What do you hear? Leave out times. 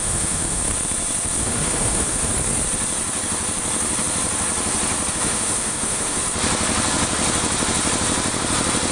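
Band sawmill running and sawing dry teak offcuts into 2 cm boards.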